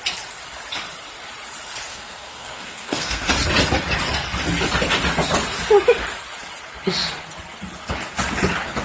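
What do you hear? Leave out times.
Two dogs play-wrestling on a wooden floor: scattered claw clicks, bumps and scuffling.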